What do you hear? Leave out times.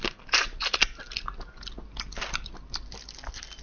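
Close-up chewing of marinated black tiger prawns: many sharp, irregular crunches of prawn shell between wet, squishy chewing.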